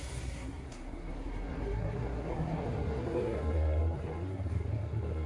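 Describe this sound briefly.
Inside an articulated Ikarus 260 bus with a ZF automatic gearbox: the diesel engine's note falls as the bus slows to a stop.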